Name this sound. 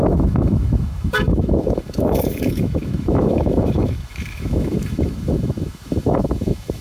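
door knock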